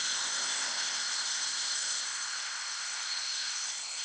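Festool TS 55 plunge-cut track saw cutting a stone countertop slab along its guide rail: a steady, high hiss of the blade in the stone.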